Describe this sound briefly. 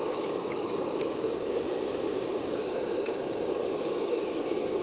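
A steady low rushing noise, with scattered small clicks and crackles as fresh thyme and rosemary sprigs and spice containers are handled and the herbs are rubbed between the fingers.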